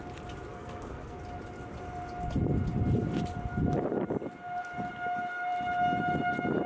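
Outdoor tornado warning siren sounding in the distance, holding one steady pitch. From about two and a half seconds in, louder rough noise comes and goes over it.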